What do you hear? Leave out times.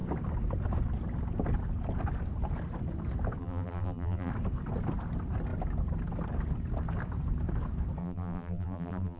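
Motor boat's engine running steadily under way, under a heavy low rumble with irregular gusty buffeting from wind on the microphone.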